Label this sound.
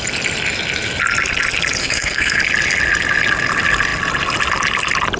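pouring liquid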